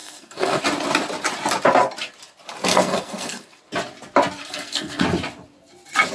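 Dry grass and brushwood kindling rustling as it is grabbed and pushed about by hand, in irregular bursts.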